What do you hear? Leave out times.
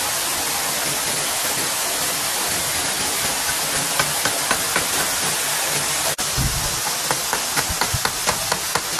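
Sharp knocks in three short runs over a steady rushing hiss.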